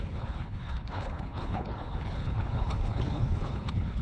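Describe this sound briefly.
Mountain bike descending a rough enduro trail at speed: wind rushing over the helmet camera's microphone, tyres running over dirt and rock, and frequent knocks and rattles from the bike throughout.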